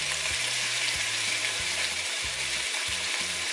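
Hot oil sizzling steadily as diced raw pork is added to a pan of sautéing onion and garlic.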